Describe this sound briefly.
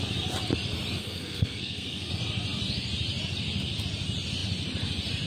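Steady high-pitched outdoor background noise, with a handful of short sharp clicks and taps from a small fish being handled and unhooked from a fishing line.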